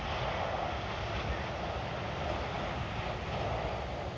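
Steady jet roar of a Boeing 777-300ER's twin GE90 turbofans as the airliner passes low on final approach.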